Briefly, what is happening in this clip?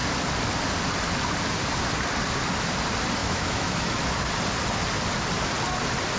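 A waterfall's steady, even rush of water.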